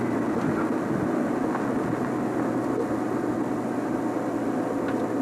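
Game-drive vehicle's engine running steadily: an even, unbroken noise with no separate knocks or calls.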